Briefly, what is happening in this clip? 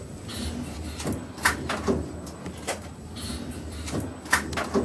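Filter-media pleating machine running.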